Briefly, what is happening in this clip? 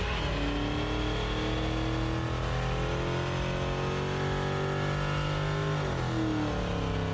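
Dodge Charger's V8 held at high revs through a smoky donut burnout, its rear tyres spinning and squealing.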